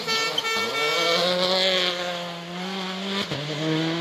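Citroën C3 R5 rally car's 1.6-litre turbocharged four-cylinder accelerating out of a hairpin, its note rising and then holding. About three and a half seconds in there is a quick upshift: a click, a drop in pitch, then the note climbs again. A steady horn sounds at first and stops about one and a half seconds in.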